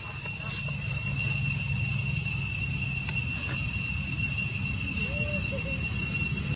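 Insects chirring steadily in high, even tones over a low rumble that swells about half a second in; the sound cuts off suddenly near the end.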